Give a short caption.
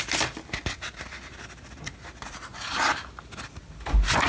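Paper envelopes and cardboard packaging being handled and shuffled.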